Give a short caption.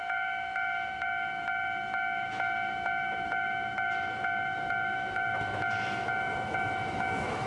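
Level-crossing warning bell ringing in a steady repeating beat while Kintetsu electric express trains pass.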